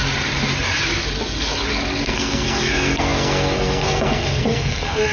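Wooden spatula stirring fish pieces through sizzling masala in a metal pot, with a sharp click about two seconds in.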